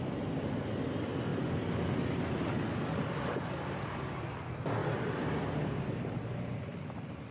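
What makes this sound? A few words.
SUV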